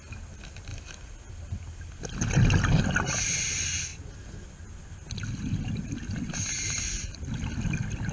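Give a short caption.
A scuba diver breathing through a regulator underwater.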